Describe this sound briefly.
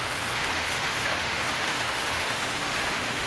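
Steady rain falling, an even, unbroken hiss of drops with no change in strength.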